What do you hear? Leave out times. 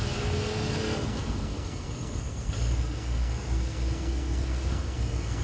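Ashok Leyland diesel bus engine pulling under load.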